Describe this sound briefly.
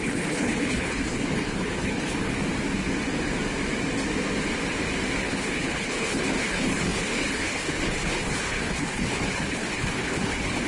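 Inside a carriage of a Moscow metro 81-765/766/767 train under way between stations: a steady running noise of wheels on rail and the car's running gear.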